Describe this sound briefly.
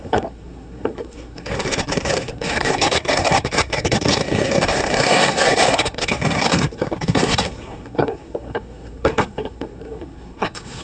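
Hacksaw cutting through a nail held in pliers.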